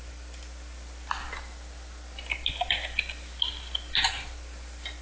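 A single click, then a quick run of keystrokes on a computer keyboard as a short word is typed in, about three to four and a half seconds in.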